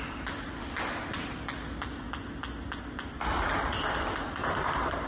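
Table tennis ball clicking sharply off paddles and table, about three clicks a second, with a louder thump about three and a half seconds in.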